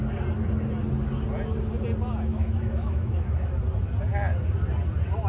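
A loud, steady low rumble with indistinct voices over it, muffled by fabric over the microphone.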